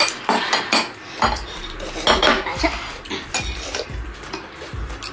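Metal spoons and forks clinking and scraping against ceramic bowls and plates during eating, a quick irregular run of clinks. A low rumble sits underneath from about one and a half seconds in.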